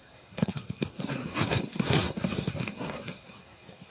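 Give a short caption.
Irregular rustling, rubbing and clicking of clothing and hands against a body-worn camera as a float rod and spinning reel are handled.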